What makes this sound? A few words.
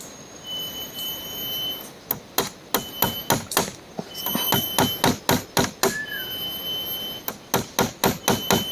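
knocking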